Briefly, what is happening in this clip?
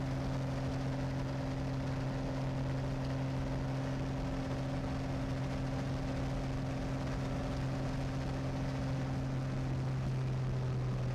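Piper Cherokee Six's six-cylinder piston engine and propeller running at a steady elevated speed during a ground run-up, heard from inside the cockpit.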